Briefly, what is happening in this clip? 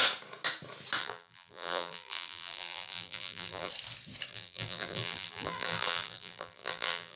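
Steel pizza-cutter wheel pressed and rolled through a crisp paratha, scraping and clinking against a ceramic plate in repeated uneven strokes.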